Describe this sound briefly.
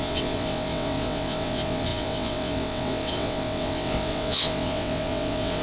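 Small metal clicks and ticks of a handheld archery release and its thumb peg being handled and fitted.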